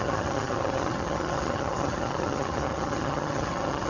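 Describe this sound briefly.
16 mm film projector running, a steady mechanical hum from its motor and film mechanism.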